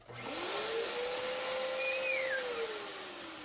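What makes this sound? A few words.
electric motor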